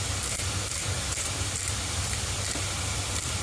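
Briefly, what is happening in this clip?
Double-edge safety razor scraping stubble off through shaving lather.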